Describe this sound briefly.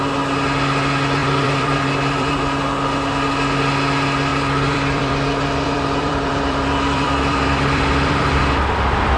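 Petrol pump dispensing fuel into a car's tank: a steady motor hum with the hiss of fuel flowing through the nozzle.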